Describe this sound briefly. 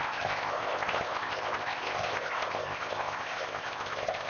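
Shallow spring-fed water babbling over rocks: a steady, dense patter of trickles and small splashes.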